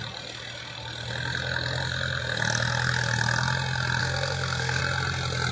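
XCMG crawler excavator's diesel engine working under load, with a steady high whine, as the boom lifts a full bucket of sand; the sound swells about a second in.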